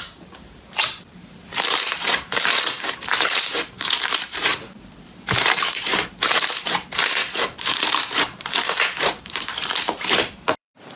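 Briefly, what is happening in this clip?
Clear blue jelly slime squeezed and pressed by hand in a plastic tub.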